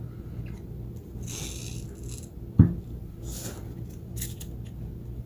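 Trading cards being handled and slid across a cloth playmat: a few soft brushing sounds and one sharp tap about two and a half seconds in, over a low steady hum.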